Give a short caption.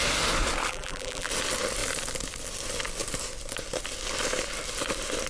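Hands crushing and crumbling packed blocks of reformed baking soda, cornstarch and gym chalk: a continuous dry crunching and crackling of powder, swelling louder several times as fresh lumps are squeezed.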